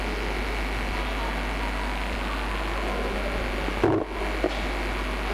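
Steady hiss and low hum from a live public-address microphone with no one speaking into it. About three and a half seconds in comes a short low thump, then a smaller one, as the microphone is gripped and adjusted.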